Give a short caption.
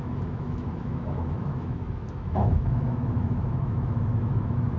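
Steady road and engine noise heard from inside a moving car.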